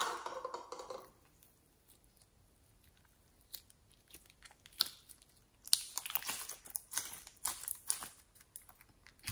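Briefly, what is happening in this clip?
Pink slime being pulled and peeled out of a clear plastic shell-shaped case by hand: sticky crackling and squelching, with sharp plastic clicks from the case.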